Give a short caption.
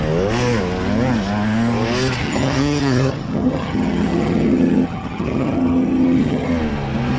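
Off-road motorcycle engine on a trail ride, the throttle opening and closing again and again so the pitch keeps climbing and dropping.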